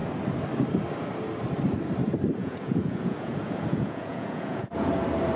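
Low-floor street tram passing close by, a steady rumble of wheels on rail and running gear. After a sudden break about four and a half seconds in, a second tram passes, louder, with a steady whine from its drive.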